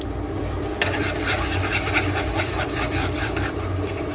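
Beaten egg sizzling in a nonstick frying pan, a dense crackle that starts up about a second in and carries on steadily over a low hum.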